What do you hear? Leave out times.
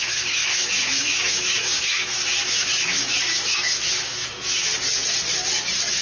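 Square steel tubing being hand-sanded with a sanding block in quick back-and-forth strokes, a dry scratchy rubbing with a few short pauses.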